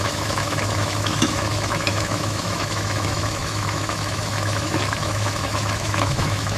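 Pork pieces simmering and bubbling in liquid in a stainless steel pot, with a few light knocks of a wooden spoon stirring near the end. A steady low hum runs underneath.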